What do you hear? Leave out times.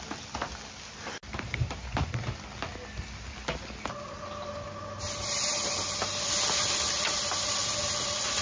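Ribeye steak sizzling on a hot barbecue grill.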